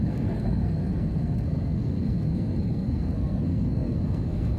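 Steady low rumble of engines and rushing air heard inside the cabin of an Airbus A321 airliner, low over the runway on final approach to landing.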